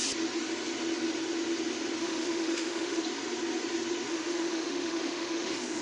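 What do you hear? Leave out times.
Diced onions sizzling in hot oil in a stainless steel pot, stirred with a metal spoon that scrapes and clinks against the pot.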